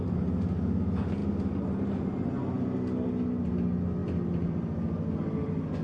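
ADL Enviro400 double-decker bus's diesel engine heard from inside the passenger saloon, working hard under acceleration, with sharp rattles and knocks from the bodywork every second or so.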